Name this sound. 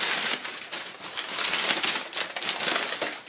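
packing paper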